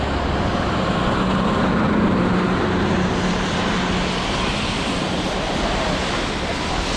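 Road traffic on a city street: a steady wash of vehicles running by with a low engine hum, swelling as one vehicle passes close about two seconds in.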